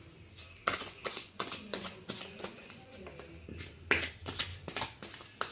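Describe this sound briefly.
A deck of tarot cards being shuffled by hand: a quick, irregular run of soft card-on-card flicks and slaps.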